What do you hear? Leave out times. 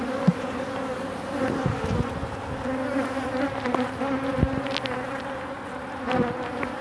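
Honey bee colony buzzing in an open hive: a steady hum of many bees with a low drone and an overtone above it. Scattered short clicks and knocks over the hum.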